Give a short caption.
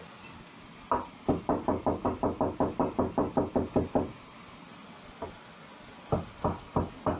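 Cleaver chopping garlic on a wooden chopping board.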